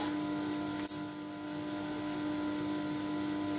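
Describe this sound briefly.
Steady electrical hum.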